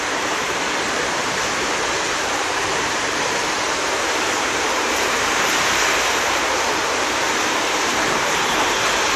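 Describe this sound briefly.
EN57AKŚ electric multiple unit approaching on snowy track.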